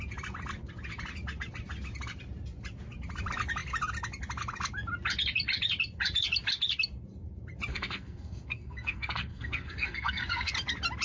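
Caged white-eared bulbuls calling in bursts of quick, harsh chattering notes, loudest about five and a half to seven seconds in.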